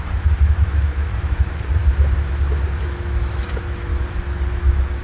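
Outdoor ambience at a winter feeding station: a low, uneven rumble on the microphone, with scattered faint light ticks and clicks and a faint steady hum underneath.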